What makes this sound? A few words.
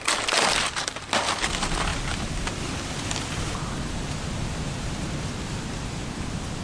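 rain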